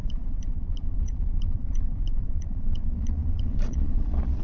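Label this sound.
pickup truck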